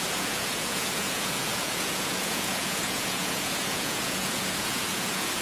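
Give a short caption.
Steady, even hiss spread evenly from low to high pitches at one constant level, with no distinct events.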